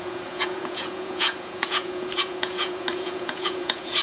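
Putty knife scraping wood putty into a gap along a wooden cabinet edge, in short, uneven strokes about two or three a second.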